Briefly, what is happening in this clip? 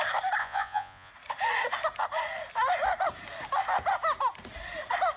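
People laughing and snickering, with snatches of unclear chatter between the laughs.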